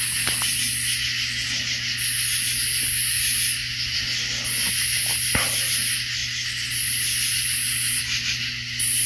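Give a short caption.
Night insects calling.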